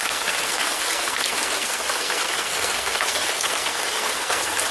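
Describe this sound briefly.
Steady rain with scattered drop ticks.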